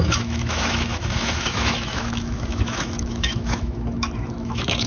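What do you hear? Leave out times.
Thin plastic carry bag crinkling and rustling as a four-way cross lug wrench turns lug nuts through it, the bag beginning to tear, with a few sharp clicks of the wrench on the nuts.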